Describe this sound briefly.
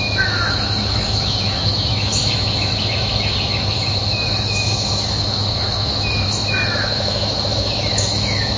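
Woodland ambience: a steady high insect drone.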